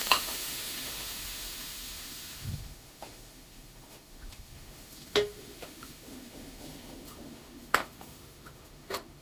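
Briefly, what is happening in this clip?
Onion slices and whole spices sizzling in hot oil in a non-stick frying pan as they are stirred, with sharp taps against the pan.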